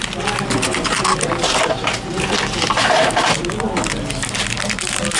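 Baseball cards being handled and shuffled, with the foil wrapper of a card pack crinkling in the hands in irregular rustles.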